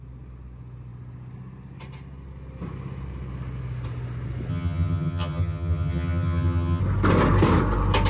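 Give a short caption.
Belarus MTZ-80 tractor diesel engine running steadily.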